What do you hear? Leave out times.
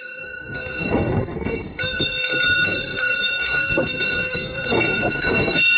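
A Korean temple wind bell (punggyeong) clanging again and again as gusty wind swings its clapper, its ring carrying on between strikes, over the rush of strong wind gusts.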